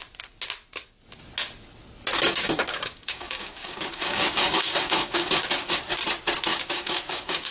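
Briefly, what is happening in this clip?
Popcorn kernels popping in a covered metal pot on the stove: a rapid, dense crackle of pops.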